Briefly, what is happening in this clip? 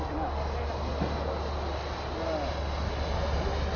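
A 450-size electric RC helicopter flying overhead, its motor and rotors giving a faint, steady, high whine. Distant voices are heard over a low rumble.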